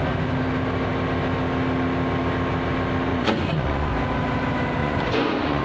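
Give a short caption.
IHI IPF100B concrete pump running with its hydraulic system under power, a steady machine whine and engine drone.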